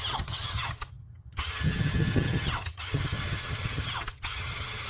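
Makita XPH14 18V brushless hammer driver-drill run with no load in several short trigger pulls. Each run spins up to a steady whine and winds down when released, and it runs quietly and smoothly for a drill.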